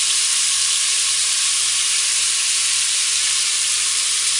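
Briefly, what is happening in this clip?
Pork stew pieces, onion and scallion sizzling steadily in hot coconut oil in an aluminium pressure cooker pot, an even frying hiss.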